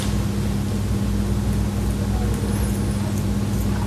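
A steady low electrical hum with faint background hiss; no distinct instrument sounds stand out.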